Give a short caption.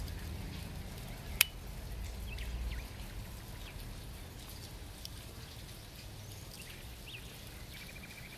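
Victorinox Swiss Champ multi-tool being handled, its blades and tools clicking as they snap into place.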